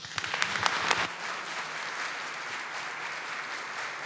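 Audience applauding: a few separate claps at first, quickly building into steady applause.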